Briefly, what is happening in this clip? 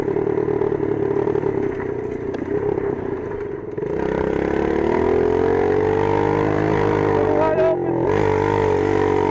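A 110cc dirt bike's engine running under way.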